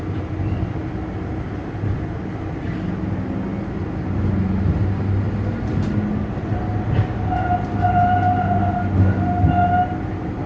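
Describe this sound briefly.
Schindler Ag Be 4/6 tram running on street track, heard from on board: a steady low motor hum over the rumble of the wheels on the rails.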